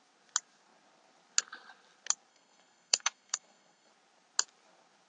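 Computer mouse buttons clicking: about seven short, sharp clicks spaced unevenly over a few seconds, with a quick double click about three seconds in.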